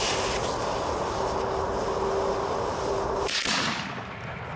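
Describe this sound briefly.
A 2-inch Italian-style multi-break canister shell going off.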